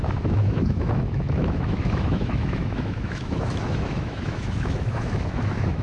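Wind buffeting the microphone over water rushing and splashing along the hull of an outrigger canoe under way, with paddle blades dipping in. Loud and unbroken, with a steady low rumble and frequent small splashes.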